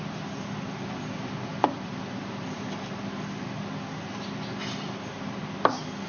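A kitchen knife cutting through boiled duck eggs and striking a plastic cutting board: two sharp knocks about four seconds apart, over a steady background hum.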